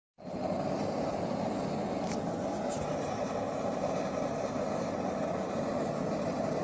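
Propane gas forge's T-Rex burner firing steadily, a constant even rush of flame and gas, running low at about half a bar for a small flame. It cuts in suddenly after a brief silence at the start.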